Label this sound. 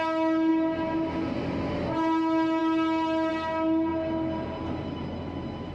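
train horn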